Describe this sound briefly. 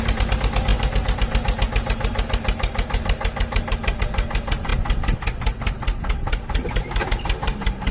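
Tractor engine chugging with a rapid, even beat, easing off and picking up again a few times.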